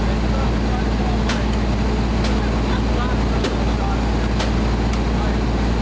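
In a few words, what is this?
truck engine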